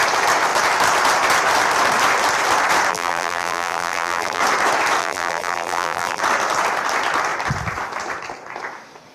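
Audience applauding steadily, then dying away about eight seconds in.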